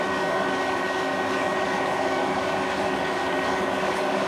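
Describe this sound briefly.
UT16PM lathe running steadily with a tube blank spinning in the chuck against a bearing roller that trues it. The drive gives a steady whine of several tones, with a faint, rapid, regular ticking over it.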